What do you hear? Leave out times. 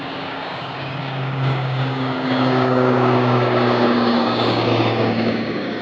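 ATR 42-500 twin-turboprop airliner at take-off power, rolling down the runway, lifting off and climbing away.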